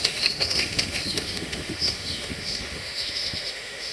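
Small birds chirping in quick high-pitched runs, over irregular clacks and a low rumble from an electric locomotive rolling slowly past.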